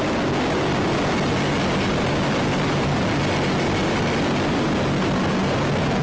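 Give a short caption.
Large military transport helicopters landing: a steady, even rush of rotor and turbine noise, with the wind of their rotor wash.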